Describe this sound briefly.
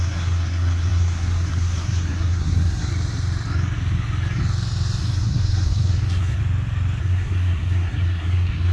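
An engine idling steadily.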